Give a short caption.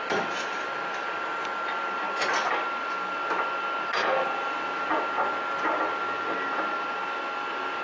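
A screwdriver and hands fitting a handle onto a 3D printer's frame: scattered sharp clicks and knocks of tool and parts.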